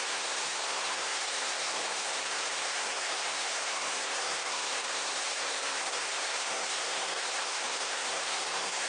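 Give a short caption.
Waterfall: water falling and splashing onto rock and a pool, a steady, even hiss with little low rumble.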